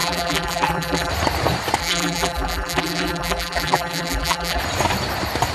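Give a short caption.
Horse-drawn carriage in motion: hooves clip-clopping in short, uneven knocks over a steady low rumble.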